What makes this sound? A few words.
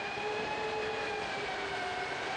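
tank engine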